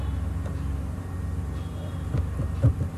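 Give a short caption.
A steady low hum with a few separate sharp clicks of computer keyboard keys being typed.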